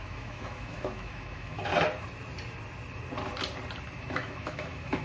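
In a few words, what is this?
cooking pot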